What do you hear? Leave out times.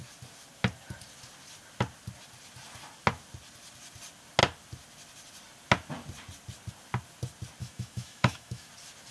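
Ink blending tool dabbing brown ink onto paper edges on a desk.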